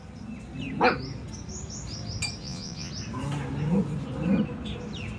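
A puppy gives a single sharp bark about a second in. A bird follows with a rapid run of high chirps, about six a second, and a few soft low sounds come near the end.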